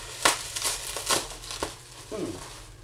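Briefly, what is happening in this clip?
Plastic bubble wrap crinkling and rustling as it is handled and pulled open, with a scatter of sharp crackles.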